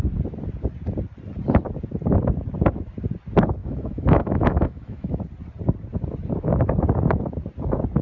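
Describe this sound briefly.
Strong wind buffeting the microphone, loud and in irregular gusts.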